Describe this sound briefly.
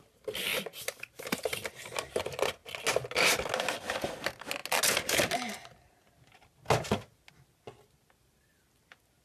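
Cardboard box and clear plastic insert of a Funko Pop figure being opened by hand.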